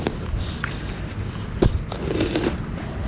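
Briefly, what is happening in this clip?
A digging tool chopping into soil in a deep hole: three sharp strikes.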